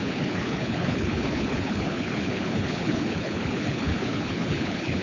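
Steady rushing of a rain-swollen river in flood, its muddy water churning over rapids.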